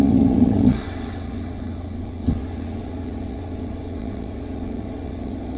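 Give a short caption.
A steady machine hum.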